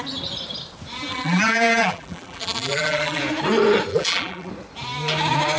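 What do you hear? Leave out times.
Zwartbles sheep bleating over and over, about a dozen calls of varying pitch, some deep and some high.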